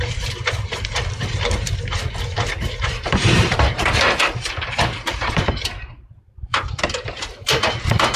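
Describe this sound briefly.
Phillips screwdriver driving the mounting screws of a power supply into a steel PC case, with the unit handled in place: a steady run of irregular metal clicks, scrapes and rattles, broken by a few short silent gaps.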